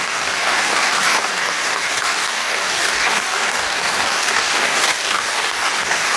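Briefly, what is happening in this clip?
Large hall audience applauding, many hands clapping at once in a dense, steady ovation.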